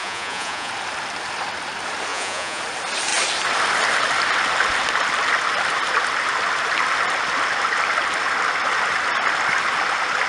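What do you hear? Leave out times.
River water running steadily, a faint even rush of flowing water.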